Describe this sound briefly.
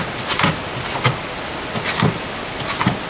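Ragdoll cat digging in cat litter with its paws: irregular scratchy rakes.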